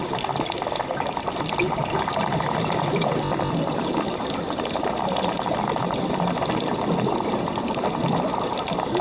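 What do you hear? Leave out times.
Underwater ambience picked up by a camera in its waterproof housing: a steady, muffled bubbling hiss sprinkled with many faint clicks and crackles.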